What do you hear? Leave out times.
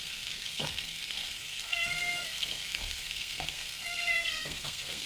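Minced garlic sizzling in melted butter in a stainless steel skillet.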